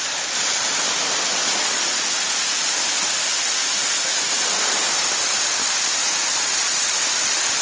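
Small waterfall pouring down a rock face: a steady, even rush of water.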